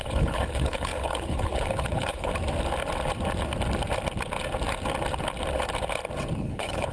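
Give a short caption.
Wind rumbling over a handlebar-mounted GoPro Hero 2 and the rattle and jolting of a Yeti ASR5 mountain bike descending a rough dirt trail.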